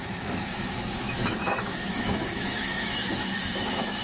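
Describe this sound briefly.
LMS Black Five steam locomotive 45110 standing with a steady hiss of steam.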